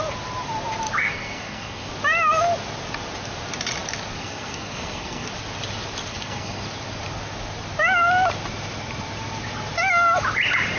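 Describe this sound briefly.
Cat meowing.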